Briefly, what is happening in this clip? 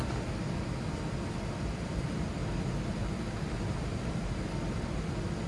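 Steady low rumble inside the cabin of an Airbus A319 taxiing with its CFM56 turbofan engines running, with a faint steady whine above the rumble.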